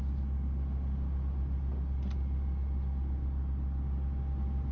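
The fishing boat's engine running steadily under way, a low, even drone, with one sharp click about two seconds in.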